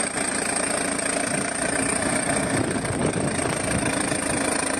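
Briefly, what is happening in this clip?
Crawler bulldozer's diesel engine running steadily under load as the dozer pushes earth with its blade.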